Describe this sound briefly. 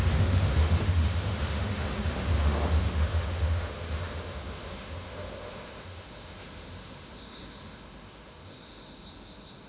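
Venice Simplon-Orient-Express passenger coaches rolling past, a low rumble with wheels clattering over the rail joints.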